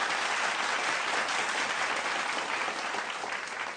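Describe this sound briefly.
Audience applauding.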